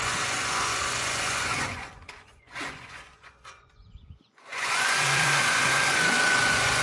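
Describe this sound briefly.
Reciprocating saw cutting through the truck's steel exhaust pipe, a steady motor whine over a buzzing hum.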